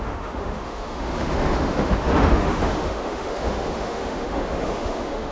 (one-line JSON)
{"title": "Court-St.-Étienne, Belgique - Wind !!", "date": "2015-01-15 07:10:00", "description": "A very powerful wind, getting around a huge auvent. The wind was so strong that it was hard to stay standing.", "latitude": "50.65", "longitude": "4.57", "altitude": "62", "timezone": "Europe/Brussels"}